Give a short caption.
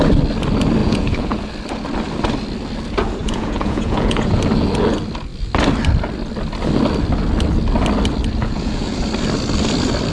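Mountain bike riding downhill on a dirt trail: a steady rumble of tyres and wind on the helmet-mounted camera, with frequent knocks and clatter as the bike goes over bumps.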